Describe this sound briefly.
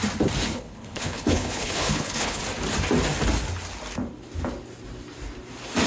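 Cardboard shipping box being opened and unpacked: packing tape being cut, and cardboard and plastic-wrapped diaper packs rustling and crinkling, with scattered knocks.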